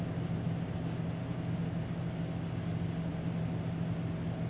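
A steady low mechanical hum with a constant hiss over it, unchanging throughout.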